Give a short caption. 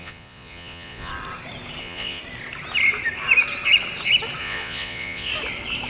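Birds calling and chirping, with repeated arching call notes.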